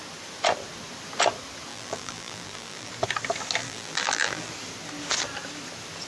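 Hard plastic toy parts clicking and knocking as a Playmobil toy sweeper is handled and tipped against a Bruder toy wheelie bin: a few single sharp clicks, then quick rattling runs of small clicks in the middle.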